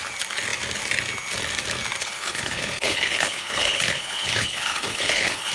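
Electric hand mixer running, its beaters creaming margarine and caster sugar in a bowl: a steady motor whine that steps up in pitch about two and a half seconds in, with the beaters knocking against the bowl.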